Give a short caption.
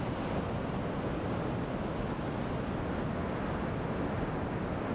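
Ocean surf breaking in a steady roar, with wind rumbling on the microphone.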